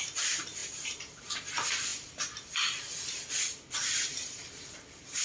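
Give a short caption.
Long-handled grass broom brushing against a wall and ceiling, in quick irregular swishing strokes with a few louder sweeps.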